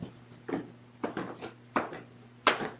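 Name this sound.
tapping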